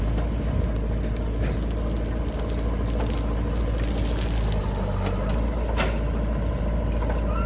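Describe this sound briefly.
JCB backhoe loader's diesel engine running steadily while the backhoe digs and swings soil.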